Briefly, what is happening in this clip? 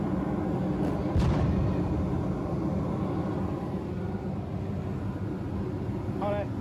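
Steady din of a busy indoor play area: scattered voices over a continuous mechanical hum.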